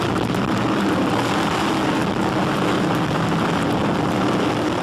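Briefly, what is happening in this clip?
Dirt-track Sportsman modified race cars' crate V8 engines running hard at close range, their pitch rising and falling, over a constant rush of noise.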